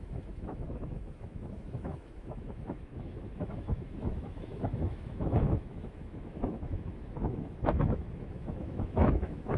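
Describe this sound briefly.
Strong wind buffeting the microphone over the rumble of surf breaking on the rocks.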